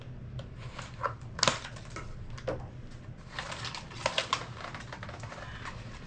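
Cardboard and plastic packaging being cut and pulled open by hand: irregular clicks and snaps, with a cluster of crinkling rustles about three and a half seconds in, over a low steady hum.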